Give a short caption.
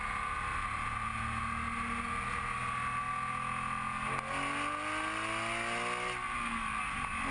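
Porsche 911 GT3's flat-six engine driving the car on the road, under heavy wind and road noise.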